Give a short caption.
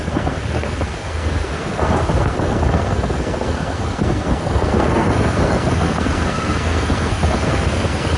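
Wind buffeting the microphone and water rushing past a sportfishing boat under way.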